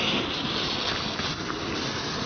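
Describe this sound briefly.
Small Nico 'Irrlichter' ground firework hissing and fizzing as its lit fuse burns down and it starts throwing sparks.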